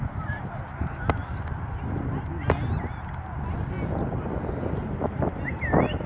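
Open-air ambience at a youth soccer field: steady wind noise on the microphone with faint distant voices and a few short high calls. Two sharp knocks about a second and a half apart cut through it.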